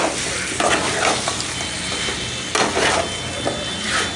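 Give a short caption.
Metal spatula scraping and knocking around an aluminium pot as a thick curry is stirred, over a steady sizzle of frying.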